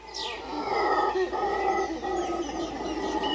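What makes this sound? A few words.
howler monkey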